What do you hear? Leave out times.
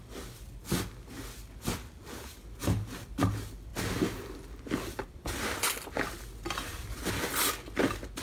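Hands pressing and squeezing slime against a glass bowl, making quick crackling pops and clicks.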